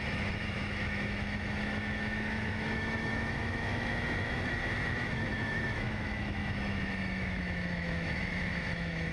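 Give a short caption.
BMW S1000XR motorcycle's inline-four engine heard from an onboard camera with steady wind rush.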